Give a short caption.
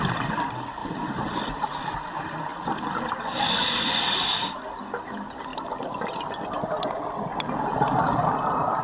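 Scuba diver breathing through a regulator underwater.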